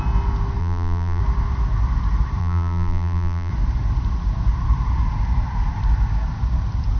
Streaming from a hedgerow in large intensively farmed fields near Halesworth, UK - Midnight clock chimes across the fields
At midnight much is quiet and it's possible to hear considerable distances. Here the clock chimes the change of day from the church in the nearby market town of Halesworth about 2km away.